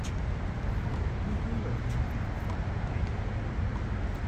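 Steady low rumble of city traffic, with a faint smack of the handball off the wall or a hand near the start.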